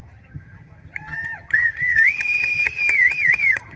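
A spectator's high whoop, then a loud, long whistle that rises slightly and wavers at the end, with hand clapping, cheering a clear show-jumping round.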